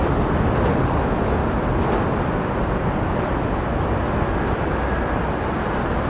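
Low, steady rumble of a train on a steel truss railway bridge, slowly fading, with no wheel clatter.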